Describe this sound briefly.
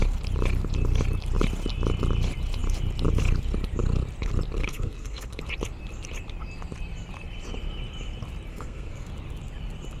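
A domestic cat purring close to the microphone, a steady low rumble.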